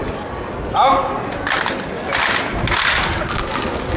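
A short shouted drill command, then a ragged clatter of many rifles being brought down from across the body to the side, with sharp metal clicks and knocks over about two seconds.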